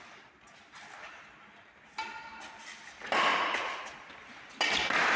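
Badminton rackets striking the shuttlecock in a rally. The hits are sharp, each with a ringing tail; the loudest comes about three seconds in and two more come in quick succession near the end.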